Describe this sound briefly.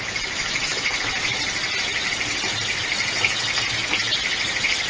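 Molten lead dripping through a perforated pan into a jar of water, giving a quiet, steady high sizzling hiss as the drops harden into shot.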